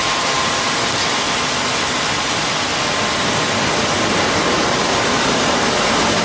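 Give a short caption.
Electric band sawmill (Serra Alpina KE 90) running and sawing a log: a loud, steady noise with several high steady tones.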